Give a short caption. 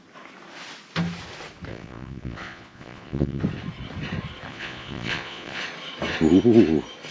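Indistinct voices of people in the background.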